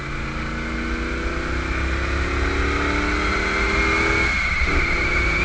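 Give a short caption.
1991 Camaro Z28 1LE's 305 TPI V8 under power, over heavy wind and road noise.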